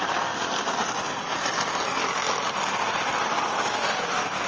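A pack of enduro race cars running together around the oval, their engines blending into one steady, dense engine noise with no single car standing out.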